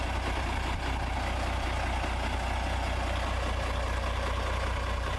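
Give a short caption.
Diesel engine of a 2005 Peterbilt 379 semi-truck idling with a steady low rumble.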